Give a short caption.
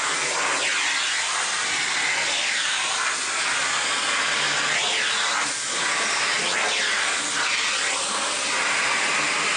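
Vacuum cleaner running, its suction hissing steadily through the hose as the brush nozzle is drawn over a cat's fur on carpet. The pitch of the airflow glides up and down as the nozzle moves.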